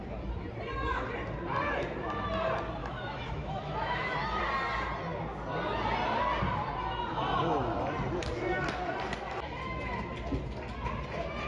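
Several voices talking and calling out around a football pitch during play, over a steady low rumble. A few sharp taps come about eight and a half seconds in.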